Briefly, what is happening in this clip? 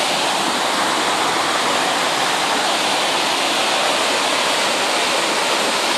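Horsetail Falls pouring into its plunge pool: a steady, even rush of falling water.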